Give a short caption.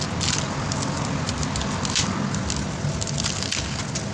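Small scissors snipping through dry straw: a few short, crisp snips.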